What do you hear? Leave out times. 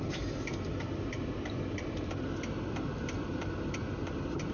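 A car driving, heard from inside its cabin: a steady low engine and road hum with a few light clicks and rattles.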